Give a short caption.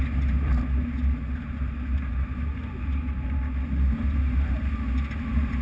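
Car engine running while driving, under a heavy low wind rumble on the exterior-mounted camera microphone.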